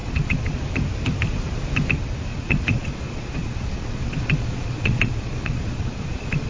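Great spotted woodpecker pecking at wood: irregular sharp taps, often in quick pairs, with a pause of about a second partway through. Under them run a steady low noise and a faint constant high tone.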